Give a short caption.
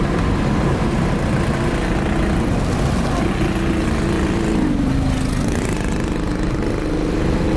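Heavy diesel engines of a bulldozer and dump trucks working steadily.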